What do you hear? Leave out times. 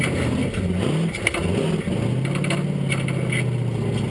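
Chevy 572 big-block V8 of an off-road buggy, heard from the cockpit, revving up and down again and again while driving over rough ground, with scattered knocks and scrapes from the chassis.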